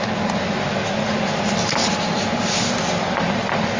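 Cardstock pages of a handmade scrapbook mini album being handled and turned: a few light taps and clicks and a brief paper rustle, over a steady low hum.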